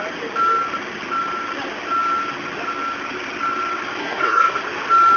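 Fire engine's reversing alarm beeping: one steady high-pitched beep repeated a little faster than once a second, over the truck's background noise.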